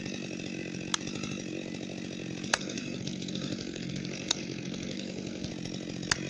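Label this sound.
chainsaw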